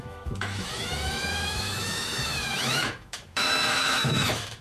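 Cordless drill boring a pilot hole down through the bus's plywood floor. The motor's pitch sags under load, then rises sharply as the bit breaks through and it stops about three seconds in. A second, shorter run at steady speed follows about half a second later.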